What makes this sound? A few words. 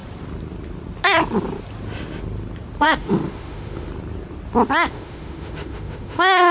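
cat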